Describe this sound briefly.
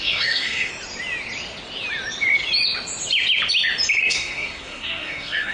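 Birds chirping and trilling.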